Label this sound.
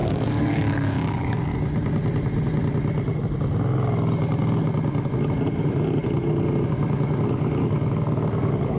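lawnmower engine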